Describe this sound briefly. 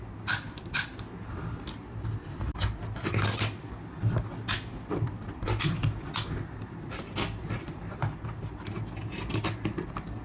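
Irregular hard plastic clicks and knocks from a toy excavator and interlocking plastic building blocks being handled and set down on a wooden table.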